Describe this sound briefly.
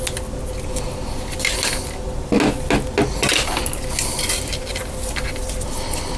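A flexible LED strip being pulled from a tangled pile and handled on a desk, making light rustling and clinking.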